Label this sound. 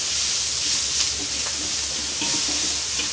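stir-frying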